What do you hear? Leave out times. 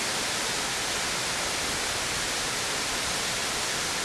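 Falling Springs Falls waterfall: water pouring onto rocks in a steady loud rush of noise, heard from beneath the falls in the spray.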